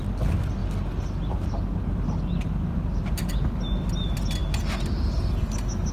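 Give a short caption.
Outdoor ambience.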